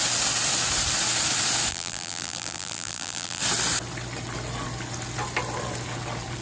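Battered fish fillets deep-frying in hot oil in a cast-iron Dutch oven: a loud, steady sizzle heard close up. A little over three and a half seconds in it drops suddenly to a quieter, more distant sizzle, with a couple of faint clicks.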